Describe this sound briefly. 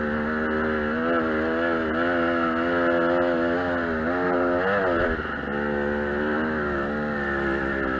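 KTM 300 two-stroke dirt bike engine running under constant throttle changes while riding a dirt trail, its pitch rising and falling over and over.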